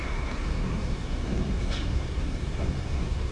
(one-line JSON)
{"title": "SBG, Puigneró, antigua fábrica - Noche, silencio", "date": "2011-08-10 01:00:00", "description": "Silencio de madrugada en una de las grandes naves de la antigua fábrica Puigneró. Unas minúsculas gotas de agua y los crujidos del propio edificio reverberan en todo el espacio, ahora vacío y casi en ruinas.", "latitude": "41.98", "longitude": "2.18", "altitude": "882", "timezone": "Europe/Madrid"}